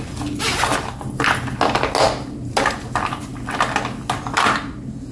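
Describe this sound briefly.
A zippered mesh makeup pouch and its contents being handled.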